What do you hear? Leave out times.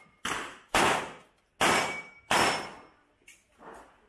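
Pistol fired in fast strings of shots during an IPSC stage run. Each shot is sharp with a short fading tail, and there are brief pauses between strings.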